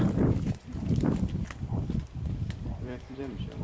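Indistinct talk by nearby voices, with scattered short knocks and rustles.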